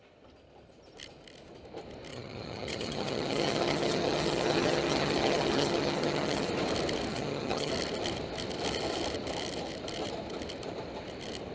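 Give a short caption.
Roller coaster train running on its track.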